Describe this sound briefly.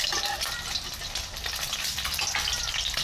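A chicken egg frying in hot oil in a pan, sizzling and crackling steadily as the edges of the white crisp and brown. A metal spatula scrapes and taps against the pan now and then.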